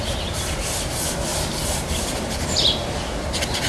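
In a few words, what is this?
pastel drawing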